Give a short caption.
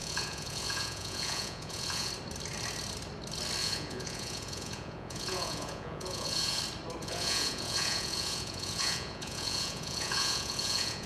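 Hand-operated chain hoist on a gantry carrying a grand piano, its ratchet clicking and its chain rattling in uneven runs.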